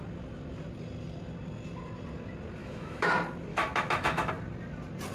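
A steel brick trowel knocking on a clay brick to bed it into fresh mortar: one hard knock about two and a half seconds in, then a quick run of about six lighter taps. A steady low hum runs underneath.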